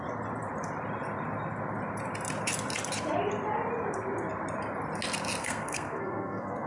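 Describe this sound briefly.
Handheld plastic vegetable cutter squeezed shut through a potato.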